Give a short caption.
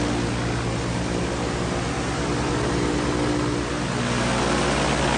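Viking aircraft engine running steadily on the ground, turning the propeller of a Rans S-12, with the alternator switched off so it runs on the battery alone during an endurance test.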